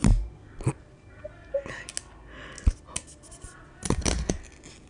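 White plastic AirPods charging case handled right against a microphone: sharp plastic clicks and taps, the loudest just after the start, with a quick cluster of crackling taps about four seconds in.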